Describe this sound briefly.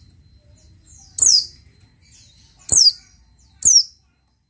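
Female white-eye (pleci) calling.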